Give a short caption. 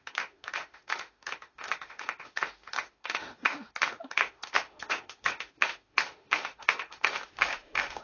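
Theatre audience applauding.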